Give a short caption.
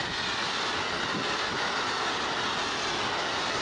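A freight train of container and tank-container wagons passing close at speed.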